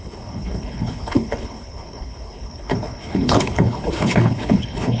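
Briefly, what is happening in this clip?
Insects buzzing steadily at one high pitch over a low outdoor rumble.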